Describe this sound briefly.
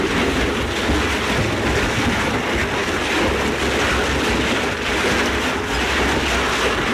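Industrial twin-shaft shredder tearing up a large off-road tyre: loud, continuous crushing and ripping of rubber between the rotating cutter discs over the steady hum of the drive.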